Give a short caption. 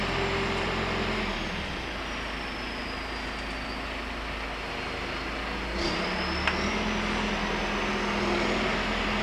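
Sand truck's engine running as the truck moves slowly, with a steady hum.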